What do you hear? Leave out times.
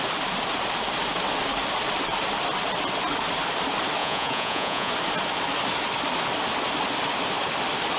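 Small forest waterfall cascading over boulders into a rocky stream: a steady, even rush of water.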